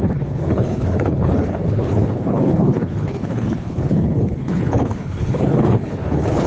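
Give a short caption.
Road traffic noise: cars, a van and motor scooters driving past close by, a dense low rumble with small swells.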